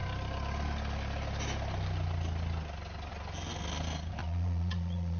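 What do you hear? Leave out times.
Jeep Wrangler rock crawler's engine running at low speed and revving up and down repeatedly as it works the lifted front wheel up a rock and clay ledge.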